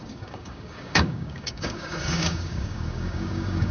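A car door shuts with a sharp thud about a second in. Then a car engine starts and runs with a steady low hum.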